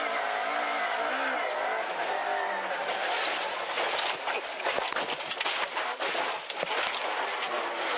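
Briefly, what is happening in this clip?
Rally car engine revving hard, heard from inside the cabin, its pitch rising and falling with the throttle.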